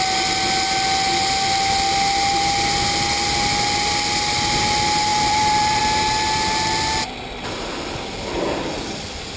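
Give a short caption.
Turbocharger spool of a homemade gas turbine being spun with blasts of compressed air from a hand-held air nozzle. There are three hissing blasts.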